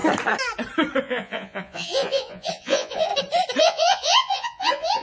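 A toddler laughing hard: a long run of high-pitched belly laughs, quick peals one after another.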